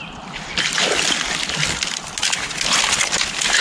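Water splashing with a rapid, irregular run of clicks and rustles, starting about half a second in, as a hooked asp is scooped up in a landing net and lifted out of the river.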